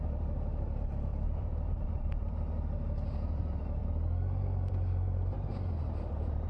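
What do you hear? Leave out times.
Honda Gold Wing motorcycle engine running at low speed.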